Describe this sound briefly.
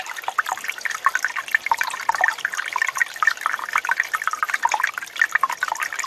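Water trickling over stones in a small rocky mountain stream: a steady, busy babble of small drips and gurgles.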